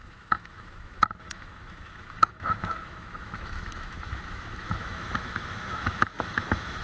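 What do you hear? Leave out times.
Bike tyres rolling fast over a rough gravel and mud track, with a low rumble, rattling and frequent sharp knocks from the bumps, and wind on the microphone.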